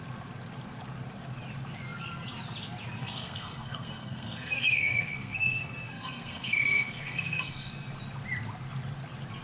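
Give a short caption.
River water trickling steadily at the bank.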